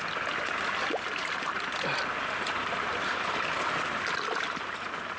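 Shallow water splashing and sloshing as a large sturgeon thrashes at the surface beside a floating landing sling, with repeated short splashes.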